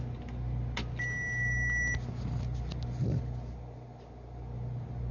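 Mercedes-Benz Actros truck's dashboard beeping once as the key switch is turned on for a gearbox reset: one steady high beep lasting about a second, just after a couple of sharp clicks. A steady low hum runs underneath, and there is a dull thump a little past halfway.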